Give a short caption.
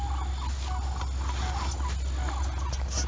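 Many short animal calls repeated at a similar pitch, over a steady low hum.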